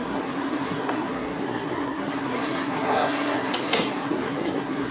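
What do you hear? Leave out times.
Steady low electrical hum with an even hiss under it, the background noise of an old videotape recording.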